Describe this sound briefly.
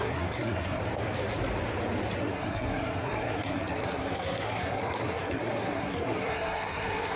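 Handling noises from a nylon dome tent: rustling, light clicks and scrapes.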